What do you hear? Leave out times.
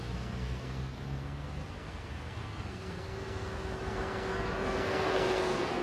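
Passing road traffic: car engines and tyres on an urban avenue.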